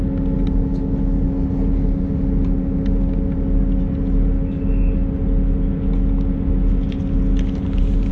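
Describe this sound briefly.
Steady engine hum and low rumble of a train idling at a platform, heard from inside the carriage, with a few faint clicks.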